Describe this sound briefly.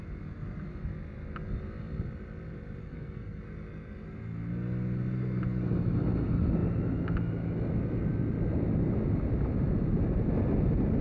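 Mondial 50 Revival 50cc moped engine running under way, its pitch rising several times as it accelerates through the gears or throttle.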